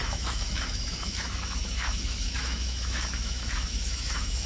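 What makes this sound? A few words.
footsteps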